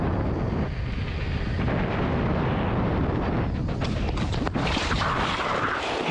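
Heavy wind rush on a helmet microphone while riding an electric unicycle at speed. About three and a half seconds in come several knocks, then a hissing scrape as the rider falls and slides along the asphalt in protective gear.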